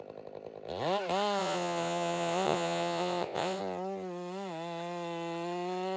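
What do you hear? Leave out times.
Large chainsaw cutting through a redwood's trunk in the felling cut.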